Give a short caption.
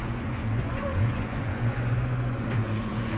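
Speedboat's twin outboard motors idling steadily.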